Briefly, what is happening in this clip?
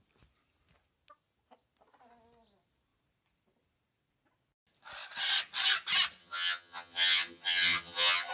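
Chickens mating.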